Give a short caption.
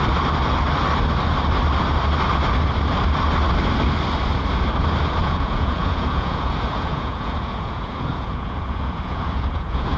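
2007 Yamaha Royal Star Tour Deluxe motorcycle under way: its V4 engine runs beneath a steady rush of wind and road noise.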